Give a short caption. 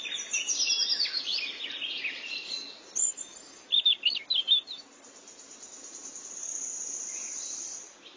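Small birds chirping and calling.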